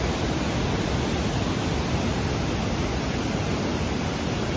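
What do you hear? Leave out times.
River water rushing over rocky rapids and low falls, making a steady loud rush of white water with no break.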